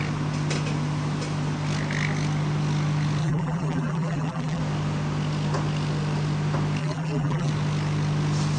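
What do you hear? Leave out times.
Hot-air rework gun blowing steadily, a constant fan hum with a hiss, heating a phone's SIM card connector at around 400 °C to melt its solder for removal. A few light clicks come through over it.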